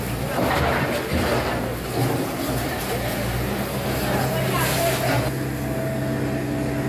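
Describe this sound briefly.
Diesel engines of a mini excavator and a three-wheeled công nông farm truck running steadily, with several loud thuds and clatters as scoops of soil and broken brick drop into the truck's bed.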